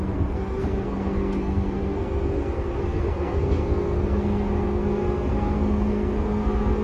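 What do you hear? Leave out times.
Seibu 2000 series electric train running, heard from inside the car. There is a steady low rumble from the wheels and running gear, and a whine from the motors and gearing that climbs slowly in pitch as the train picks up speed.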